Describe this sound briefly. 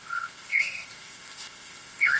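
Small birds chirping.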